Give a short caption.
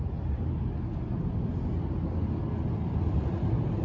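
Road traffic on a wide multi-lane avenue.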